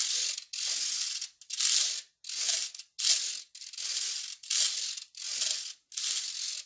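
Ultra-micro linear aileron servos of an E-flite UMX Carbon Cub SS buzzing in about a dozen short bursts, each under a second, as the control surfaces are driven back and forth; the servos move freely without binding.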